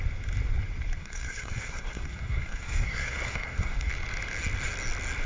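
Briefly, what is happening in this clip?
Wind buffeting the camera microphone over surf washing at the waterline.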